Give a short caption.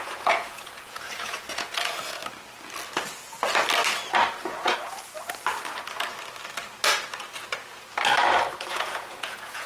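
Cardboard and clear plastic packaging being cut and opened by hand: scattered rustles, crinkles and clicks.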